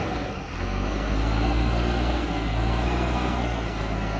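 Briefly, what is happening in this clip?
JCB backhoe loader's diesel engine working as the front bucket pushes and levels soil, its loudness rising and falling repeatedly with the load.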